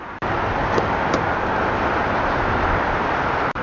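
Steady road traffic noise that cuts in suddenly about half a second in and stops abruptly just before the end.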